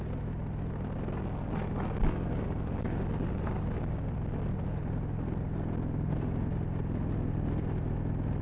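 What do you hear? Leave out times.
Harley-Davidson Road Glide V-twin engine running steadily at cruising speed, with wind and road noise.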